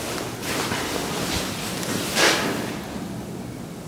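Rustling and shuffling handling noise with a few soft swishes, the loudest about two and a half seconds in, as the camera is moved around.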